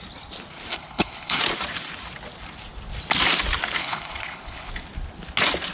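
Three sharp axe strikes into the branches of a felled green sycamore maple, about two seconds apart, with small cracks of wood between them. The axe is a Tasmanian pattern felling axe being used to limb the tree.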